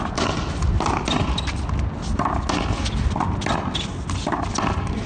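Outdoor racquetball rally: a quick, irregular series of about a dozen sharp cracks as the ball is struck by racquets and smacks off the concrete front wall.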